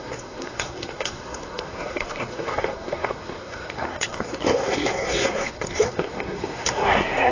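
Close-miked chewing of a mouthful of sauce-coated fried pork cutlet (tonkatsu), with many short wet mouth clicks and two denser stretches of chewing noise in the second half.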